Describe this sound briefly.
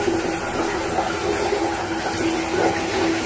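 Shower running steadily, water falling onto a tiled shower floor in a small stall.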